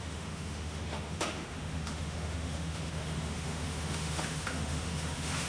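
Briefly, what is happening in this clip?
Commercial Chinese wok range in use.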